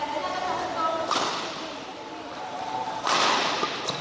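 Badminton racket strikes on a shuttlecock during a singles rally: two sharp hits about two seconds apart, the second louder and followed by a short rush of noise, over voices in the hall.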